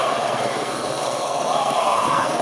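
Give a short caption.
A passing motor vehicle.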